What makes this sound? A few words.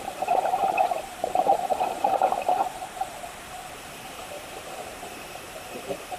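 scuba bubbles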